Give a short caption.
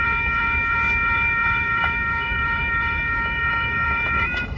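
Railroad crossing warning bell ringing steadily.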